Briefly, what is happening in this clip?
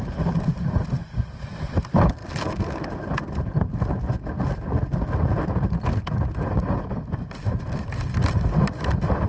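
Hurricane-force wind buffeting the microphone: a heavy, gusting rumble that surges and dips without a break.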